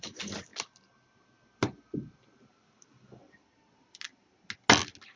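Scattered clicks and clacks of hand tools and wire being handled on a plastic cutting mat, including a pair of wire strippers being set down. The loudest is a sharp crack about four and a half seconds in.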